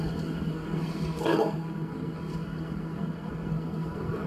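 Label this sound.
sink stopper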